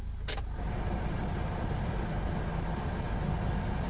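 A dashboard control clicks about half a second in and the truck cab's air-conditioning blower comes on, a steady rush of air over the JAC truck's engine running at rest.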